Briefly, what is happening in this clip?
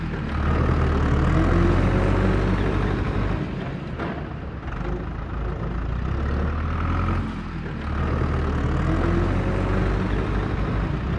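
Tractor engine running steadily.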